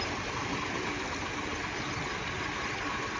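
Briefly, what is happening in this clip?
Tractor engine running steadily.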